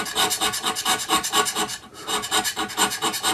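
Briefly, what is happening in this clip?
Steel hand scraper pushed in short, rapid strokes across the top of a cast-iron lathe bed, rasping metal on metal.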